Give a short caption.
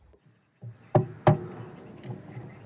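Sharp metallic knocks and clatter as small steel parts are handled at a truck air brake chamber's pushrod and slack adjuster.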